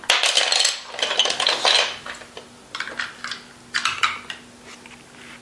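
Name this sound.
toy bricks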